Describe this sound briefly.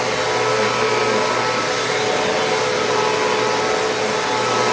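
Shark Lift-Away upright vacuum running on carpet with its failing motor: a steady rushing drone with a held whine over it, which the owner calls awful.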